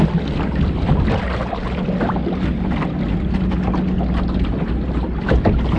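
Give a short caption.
Water lapping and slapping irregularly against the hull of a small sailboat under way, with wind buffeting the microphone.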